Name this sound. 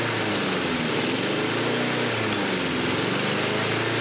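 lawn mower engine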